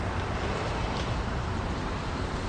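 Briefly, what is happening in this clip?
City street traffic noise heard from a moving electric scooter, under a steady low rumble, with scattered short clicks and knocks.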